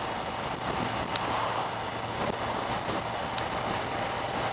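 Steady wind rush over the microphone and tyre hiss on a wet road from a motorcycle cruising at highway speed, with the Kawasaki Z1000SX's engine running steadily underneath.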